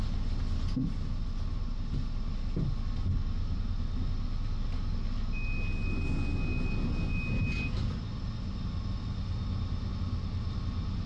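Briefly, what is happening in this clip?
Moving public-transport vehicle heard from inside.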